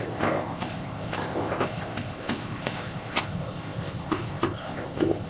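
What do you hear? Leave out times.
Food sizzling as it fries in a hot pan, with a steady hiss, while a metal spatula stirs it, giving irregular clinks and scrapes.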